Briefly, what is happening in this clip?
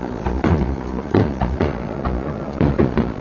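Aerial fireworks bursting: a long run of sharp bangs at irregular intervals, several coming in quick clusters of two or three.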